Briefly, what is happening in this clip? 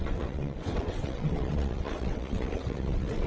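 Excursion train cars rolling on the rails, heard from an open-air car: a steady low rumble of wheels on track with irregular sharp clicks from the wheels passing over rail joints.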